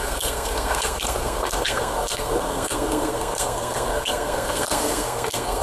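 Close-up chewing and wet mouth sounds of people eating mouthfuls of shawarma rice and siomai, a string of short sharp clicks at an irregular two or three a second.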